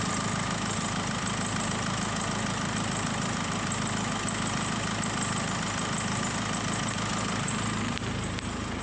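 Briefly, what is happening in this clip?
Nissan D40 Navara's 2.5-litre four-cylinder turbo diesel idling steadily, heard from over the open engine bay.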